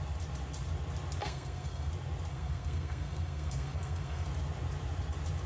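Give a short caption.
Wooden spatula and spoon scraping and knocking against a bowl, a plate and frying pans as fried rice is served out, a few sharp clicks spread through, over a steady low hum.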